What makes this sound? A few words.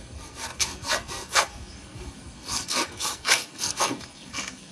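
handsaw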